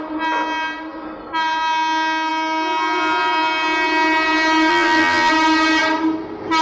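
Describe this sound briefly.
Locomotive air horn of the Rajdhani Express as it runs through the station at speed without stopping. It gives a few short toots.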